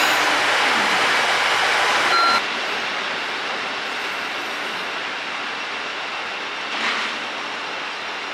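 KiHa 85 series diesel railcar's engines running close by, a loud steady exhaust note. About two and a half seconds in it cuts to a quieter, steady rumble of a KiHa 85 train running on the track at a distance, with a short louder clack a few seconds later.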